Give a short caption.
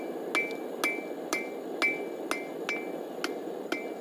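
Hand hammer forge-welding a hot steel cable on an anvil.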